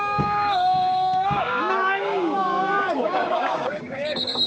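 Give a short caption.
Football supporters singing a chant.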